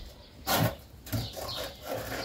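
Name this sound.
bird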